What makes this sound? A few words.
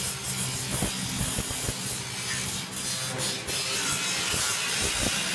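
angle grinder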